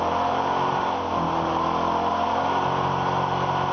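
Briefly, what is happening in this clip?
Classic Chevrolet C10 pickup's engine revving hard in a burnout, its pitch swooping up and down again and again.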